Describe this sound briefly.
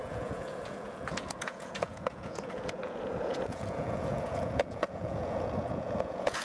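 Skateboard wheels rolling on concrete, with many sharp pops, board slaps and landings scattered throughout, and trucks grinding along a concrete ledge.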